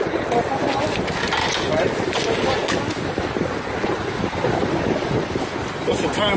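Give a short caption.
Wind and surf on the microphone.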